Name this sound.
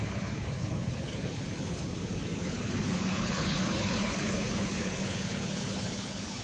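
ambient noise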